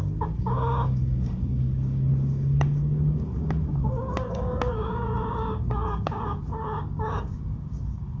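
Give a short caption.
Hens clucking as they feed, in three runs of short calls with quieter gaps between, the last run the loudest. Sharp little taps of beaks pecking on a plastic plate are scattered through it.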